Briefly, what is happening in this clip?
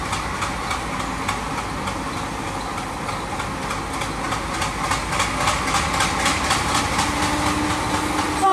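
Indian Railways ALCo diesel locomotive hauling passenger coaches approaches and passes close, its engine and rhythmic wheel clatter growing louder.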